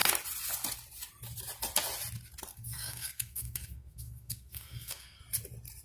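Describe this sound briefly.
Sheet of paper rustling and crinkling as it is rolled tightly around a wooden dowel by hand.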